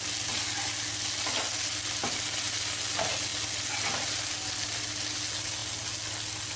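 Steel spoons scraping and tapping now and then against a non-stick kadai as cooked basmati rice is gently folded into mushroom masala, over a steady hiss.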